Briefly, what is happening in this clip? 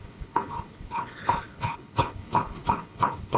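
A spoon clinking repeatedly against a bowl while stirring satay sauce.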